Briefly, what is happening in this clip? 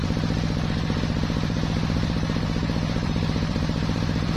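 Sawmill circular saw running steadily with a droning motor hum while it rips a teak log, sawdust spraying.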